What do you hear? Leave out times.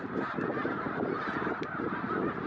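A huge flock of snow geese calling together: a dense, unbroken chorus of overlapping honks. A low rumble swells and fades several times underneath.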